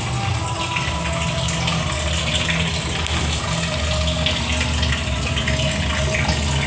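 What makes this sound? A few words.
machinery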